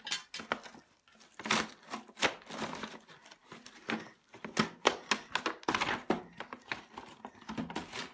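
Cardboard toy box being torn open and its clear plastic window film pulled and crinkled: a run of irregular crackling, rustling and tearing noises.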